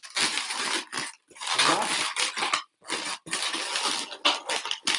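Latex modelling balloons squeaking and rubbing against each other as they are twisted and locked together, in irregular bursts with short pauses.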